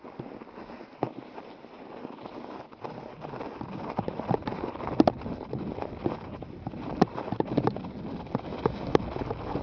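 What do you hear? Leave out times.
Mountain bike riding over rough, snow-covered ground: tyres crunching and the bike rattling with many quick knocks and clicks.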